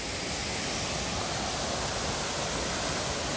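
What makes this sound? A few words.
waterfall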